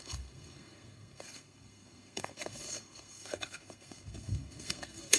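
Cardboard box being handled and turned over in the hands: scattered soft scrapes and taps, with one sharper click near the end.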